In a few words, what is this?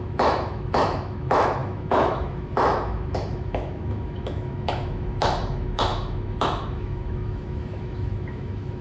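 massage tapping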